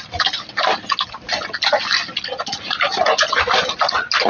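A beagle and another dog eating soft rice food from steel bowls: quick, irregular wet smacking and clicking of mouths and tongues in the food, with no steady rhythm.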